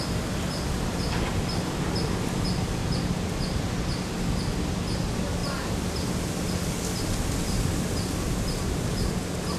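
An insect chirping steadily, a short high chirp repeating evenly about twice a second, over a steady low hum and outdoor background noise.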